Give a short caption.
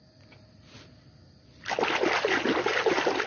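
A hand swishing a small toy car about in a plastic tub of water.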